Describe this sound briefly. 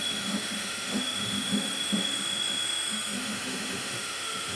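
Handheld rotary tool with a small round burr grinding a V-groove along a crack in a plastic lawnmower fuel tank: a steady high motor whine over rough grinding.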